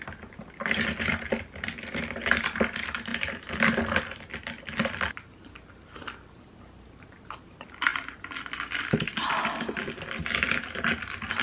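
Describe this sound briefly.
Ice cubes clinking and rattling against a tall glass of mango ade as it is stirred with a straw, in two long stretches of bursts.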